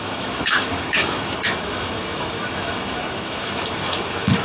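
Crisp fried puri shells cracking as a thumb punches a hole in each, three sharp crackles in the first two seconds. A single dull thump near the end.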